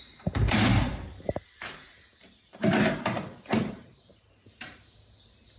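The front-loading door of a Candy washing machine is swung shut with a loud thunk about a second in. A few more knocks and clicks follow around three to four seconds in.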